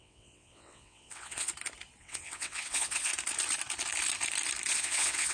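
Dense crackling, rustling handling noise from the phone's microphone being rubbed as the phone is swung about, starting after a quiet second and a half.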